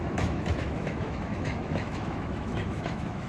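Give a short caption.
Small museum toy train running past on its track.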